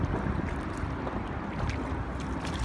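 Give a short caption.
Kayak on a river under way: a steady rush of water and wind on the microphone, with small scattered clicks.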